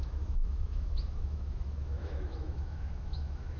In the garden area of a farm house on an early summer morning. The sound of a garden shower and the sound of several group of shots in the distance.
topographic field recordings - international ambiences and scapes